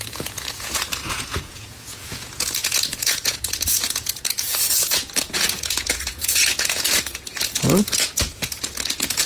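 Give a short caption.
Cellophane wrap torn off a cardboard trading-card blaster box, with a few sharp knocks as the box is opened and handled.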